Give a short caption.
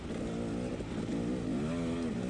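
KTM dirt bike engine running hard under load on a steep rocky climb. The revs rise and fall constantly as the throttle is worked.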